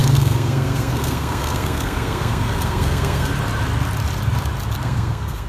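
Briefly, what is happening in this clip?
Steady low rumble of a motor vehicle engine running.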